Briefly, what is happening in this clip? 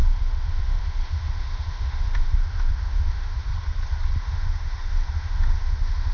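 Low, fluctuating rumble of wind buffeting the microphone, over a steady faint hiss, with a few small clicks.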